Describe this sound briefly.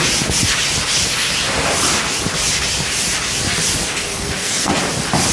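Blackboard duster wiping chalk off a blackboard: faint, repeated rubbing strokes.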